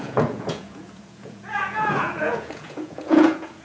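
Men's voices speaking and exclaiming on set, unclear to the recogniser, with a loud outburst about three and a half seconds in. A couple of sharp knocks come about half a second in.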